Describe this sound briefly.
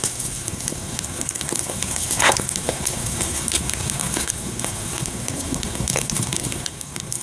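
Wood campfire crackling, with many sharp, irregular pops and snaps over a low hiss.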